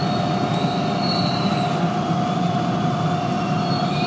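Toronto subway train running on the Yonge line, heard from inside the front car: a steady low rumble of wheels on track with a constant hum, and faint high-pitched wheel squeals twice, about one and a half seconds in and near the end.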